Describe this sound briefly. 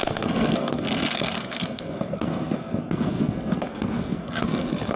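Fireworks launching and bursting overhead.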